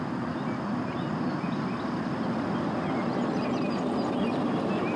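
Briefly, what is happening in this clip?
Birds chirping in short scattered calls over a steady background rush, with a thin high steady tone throughout.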